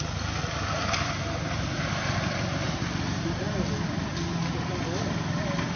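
Steady low rumble of outdoor background noise, with faint wavering voices over it now and then.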